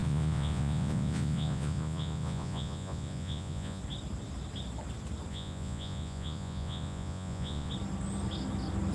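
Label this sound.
animal chirp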